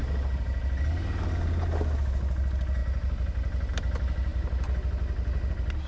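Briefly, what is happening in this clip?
ODES 650 quad's engine running along a dirt track, its pitch going up and down repeatedly with the throttle, with a few light rattles.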